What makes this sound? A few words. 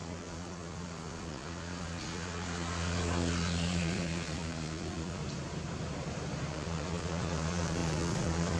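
motor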